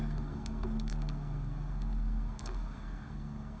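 A handful of light clicks as square resin diamond-painting drills are handled with tweezers and set onto the canvas, over a faint steady low hum.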